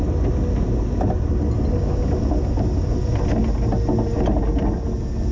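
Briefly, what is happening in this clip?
Linde H20 EVO forklift's engine running steadily while it pushes snow, with a few short knocks along the way.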